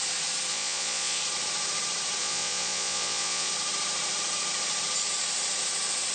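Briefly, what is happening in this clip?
Belt grinder running steadily with a steel knife blade pressed against its abrasive belt at the contact wheel: an even grinding hiss over the machine's steady hum.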